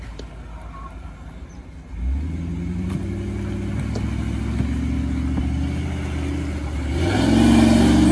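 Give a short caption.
Jeep Grand Cherokee engine working through deep mud at low speed.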